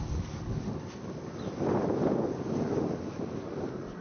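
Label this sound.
drone motor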